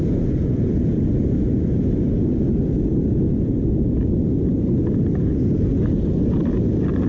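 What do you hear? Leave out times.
Loud, steady wind rumble buffeting the action camera's microphone, mixed with the rush of breaking surf.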